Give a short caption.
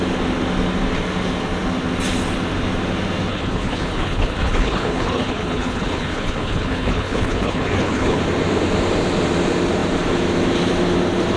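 Diesel engine of a Doosan DX225LC hydraulic excavator running steadily under load while it digs and swings to load a dump truck, a continuous low hum.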